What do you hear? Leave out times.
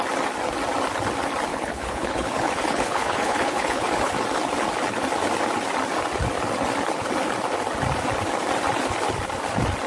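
Steady rain falling, an even hiss of raindrops with occasional soft low thuds.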